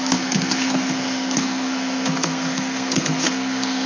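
Computer keyboard keystrokes: a slow, irregular scatter of about nine short clicks over a steady low hum and hiss.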